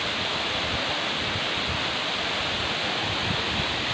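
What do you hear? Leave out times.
Tall waterfall pouring into its plunge pool: a steady, loud rush of falling water.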